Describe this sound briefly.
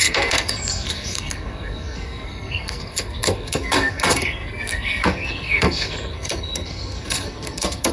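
Hooded crows' claws tapping and scraping on a metal ledge as they walk and peck, a quick run of sharp clicks, with birds chirping throughout.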